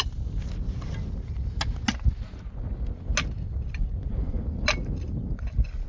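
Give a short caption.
Pickaxe striking stony, rocky soil.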